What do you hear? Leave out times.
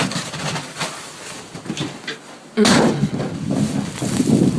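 Rustling, scuffling and clicking as a door is opened onto snow.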